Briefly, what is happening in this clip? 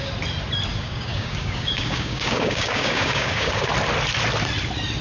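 Small birds chirping over a steady low rumble.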